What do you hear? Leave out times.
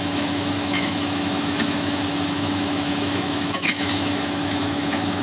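Potato fries deep-frying in hot oil, a steady sizzle, while a wire spider strainer and a perforated steel spoon scoop them out of the stainless steel pan. A steady low hum runs underneath, and a few light metal clinks come through.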